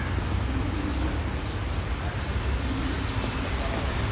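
Open-air ambience: a steady low rumble with a bird's short, high chirps repeating about once or twice a second, and faint distant voices.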